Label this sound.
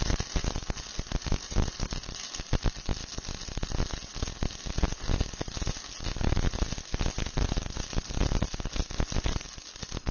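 welding arc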